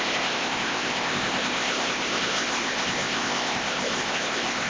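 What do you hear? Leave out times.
Steady hiss of heavy rain falling on floodwater, slowly growing louder.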